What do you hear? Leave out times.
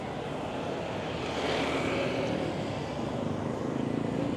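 Street traffic.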